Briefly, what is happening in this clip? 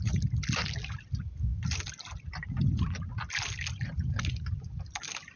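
Seawater sloshing and dripping around a small fishing boat, with irregular splashes over a low uneven rumble.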